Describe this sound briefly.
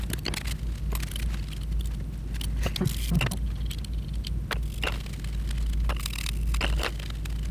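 Small aluminium lathe parts, the carriage and cross-slide of a Taig mini lathe, being handled and wiped with a shop towel: scattered sharp clicks and light metal knocks with short stretches of rubbing between, over a steady low hum.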